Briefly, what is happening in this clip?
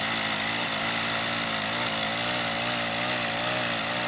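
Small gas tiller's engine running at idle.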